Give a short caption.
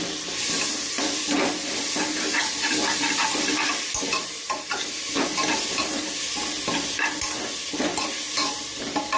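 Diced potatoes and flat beans frying in a pan: a steady sizzle with a spoon stirring and clicking against the pan.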